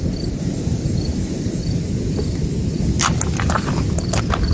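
Wind rumbling on the microphone outdoors. About three seconds in comes a quick run of light clicks and taps, with a faint high tick repeating about twice a second.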